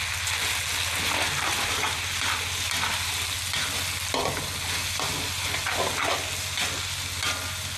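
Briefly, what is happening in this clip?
A metal spatula scraping and clanking against a steel wok as noodles and squid are stir-fried.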